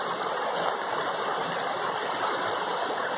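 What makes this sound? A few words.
stream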